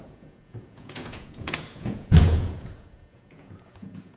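An interior door being handled: a few sharp clicks, then one hard thump a little over two seconds in.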